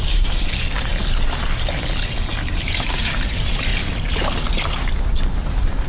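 Liquid in a kazan bubbling and dripping, with scattered small pops over a low steady rumble.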